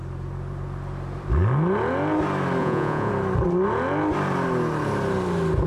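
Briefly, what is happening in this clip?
BMW M340i's B58 turbocharged inline-six revved through a Fi Exhaust valvetronic catback, each blip rising and falling quickly. There are two sets of about four revs with a short lull between them.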